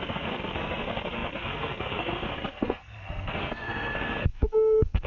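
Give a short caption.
Continuous mechanical clattering from an office machine, heard over a telephone line.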